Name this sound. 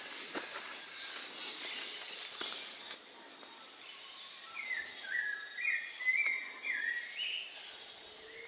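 insects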